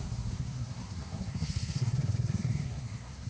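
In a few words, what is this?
engine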